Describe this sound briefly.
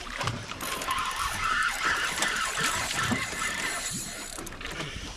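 Wind and sea noise on a boat, with the irregular clicking whirr of a large spinning reel being wound as a heavy fish is pumped up from deep water.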